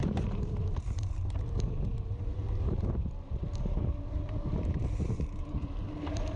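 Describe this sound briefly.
Electric mountain bike riding a dirt trail, heard from a rear-mounted action camera: heavy wind rumble on the microphone and the knobby rear tyre rolling and crunching over dirt, with a motor whine that rises and falls in pitch.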